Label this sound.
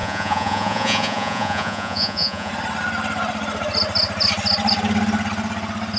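motorcycle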